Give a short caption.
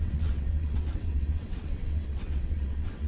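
Freight cars of Norfolk Southern train 168 rolling past: a steady low rumble with the sharp clicks and clacks of wheels going over the rail joints.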